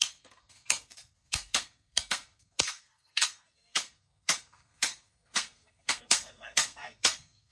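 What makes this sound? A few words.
cleaver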